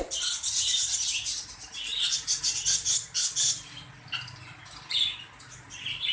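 Many caged birds chirping and squawking at once, a dense high-pitched chatter that is loudest in the first half and thins out toward the end.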